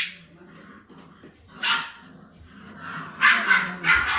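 Flat-coated retriever puppy, about four and a half weeks old, barking in a string of short, high yips: one at the start, one about two seconds in, then several in quick succession near the end.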